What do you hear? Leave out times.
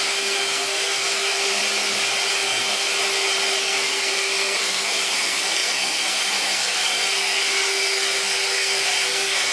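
Router spindle of a homemade CNC machine running steadily, its bit cutting into a wooden board: an even hiss with a steady mid-pitched hum under it.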